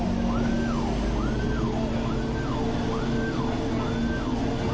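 A siren wailing in quick sweeps, rising and falling about once every three quarters of a second, over the steady drone of a Coast Guard response boat's engines running underway.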